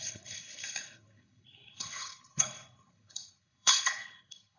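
Kitchen dishes and utensils being handled: soft rustling scrapes and a few light clicks and knocks, the sharpest about two and a half and four seconds in.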